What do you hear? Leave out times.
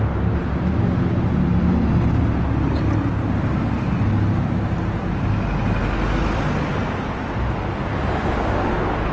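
City street traffic.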